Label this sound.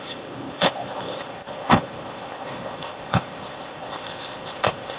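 ticks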